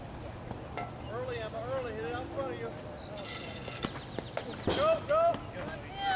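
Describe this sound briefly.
Young players' voices calling out and cheering across the softball field.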